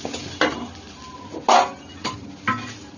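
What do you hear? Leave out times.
Steel spoon stirring a thick mashed red banana paste cooking in ghee in a pan, scraping and knocking against the pan in irregular strokes.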